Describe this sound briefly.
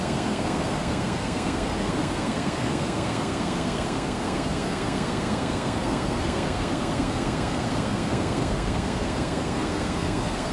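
Steady rush of a shallow mountain river running over rocky rapids.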